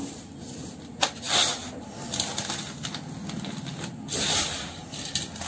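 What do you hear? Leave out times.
Dry, dusty sand scooped, squeezed and dropped by hand in a basin: gritty rustling and crunching.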